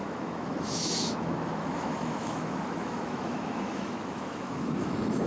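Street traffic noise: a steady rumble of passing vehicles, with a short sharp hiss about half a second in and the rumble swelling louder near the end.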